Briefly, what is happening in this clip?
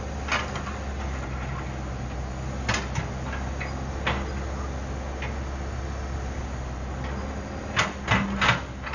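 Case N Series backhoe loader's diesel engine running steadily while the backhoe digs.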